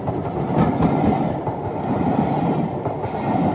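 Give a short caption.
A train passing close by: continuous running rumble of carriages with repeated clicks of wheels over the rails.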